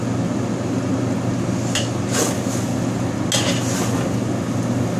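A spatula scraping and knocking against a wok as noodles and leafy greens are tossed in stir-frying, with two sharp knocks about two and three and a half seconds in, over a steady low hum.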